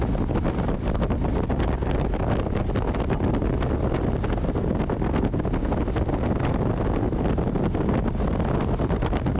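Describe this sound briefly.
Steady wind rush on the microphone from riding a touring motorcycle at highway speed, with the engine's drone underneath.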